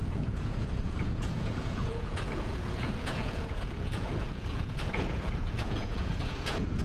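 Wind buffeting the microphone, a steady low rumble, with a series of sharp metallic clicks and knocks from about two seconds in.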